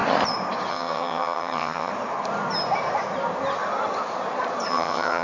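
Open-air background hiss with birds calling faintly: three short high chirps spread through, over fainter lower calls.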